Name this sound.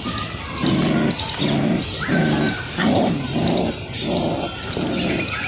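dog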